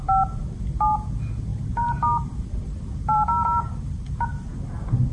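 LG V20 smartphone dialer keypad tones: about ten short two-tone touch-tone beeps at an uneven pace as a number code is keyed in, here a hidden service code that opens the phone's service menu.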